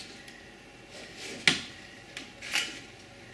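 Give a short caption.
Thin laser-cut wooden pieces clicking and knocking softly as their tab-and-slot joints are worked together and pressed into place by hand.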